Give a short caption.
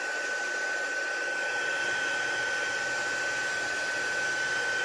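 Handheld craft heat tool blowing steadily to dry wet clear gesso on cardstock, with a single whine over the rush of air.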